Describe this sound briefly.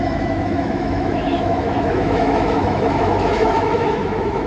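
Interior running noise of a Bombardier Innovia ART 200 light-metro train in motion.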